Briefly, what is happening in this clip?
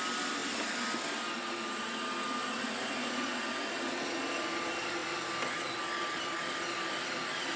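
iRobot Roomba 625 Pro robot vacuum running.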